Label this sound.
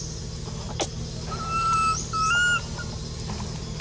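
macaque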